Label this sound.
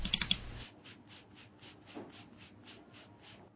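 paintbrush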